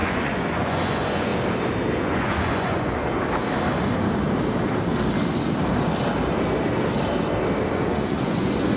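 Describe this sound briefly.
Steady, loud rumbling drone from an overturned, smoking car wreck, with scattered faint crackles.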